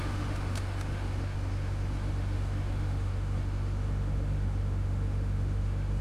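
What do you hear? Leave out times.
Audi RS5 Sportback's 2.9-litre twin-turbo V6 idling with a steady low hum.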